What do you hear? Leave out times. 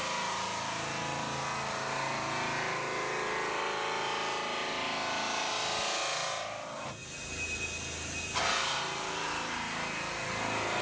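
CNC metal spinning machine forming a metal workpiece, its roller pressed against the spinning part: a loud, steady hissing scrape over the machine's running drive.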